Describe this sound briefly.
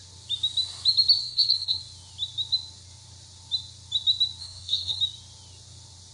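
Three-day-old silkie-cross chick peeping over and over.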